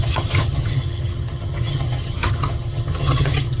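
Tarot cards being handled and laid down on a table: a few light, scattered clicks and taps over a steady low hum.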